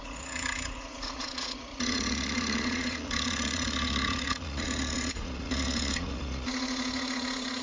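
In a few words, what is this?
saw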